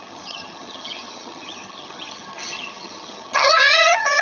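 Small birds chirping faintly, then about three and a half seconds in a rooster crows loudly: one call of about a second and a half that rises and steps in pitch.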